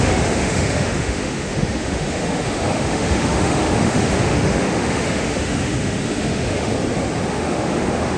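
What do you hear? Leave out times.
Surf washing onto a sandy beach.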